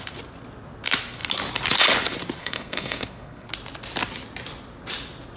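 A foil trading-card pack wrapper being torn open: a loud burst of crinkling tearing about a second in, then lighter crinkles and clicks as the wrapper and cards are handled.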